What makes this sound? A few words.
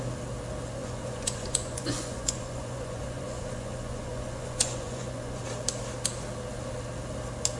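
computer mouse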